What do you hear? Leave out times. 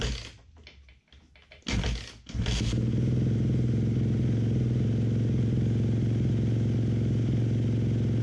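Yamaha YZ250F 250cc four-stroke single being kick-started: a few clattering kicks.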